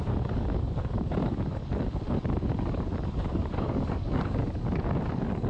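Wind buffeting a camera microphone on a moving motorcycle: a loud, steady rumbling rush with uneven gusts.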